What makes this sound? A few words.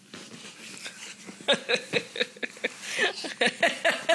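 laughter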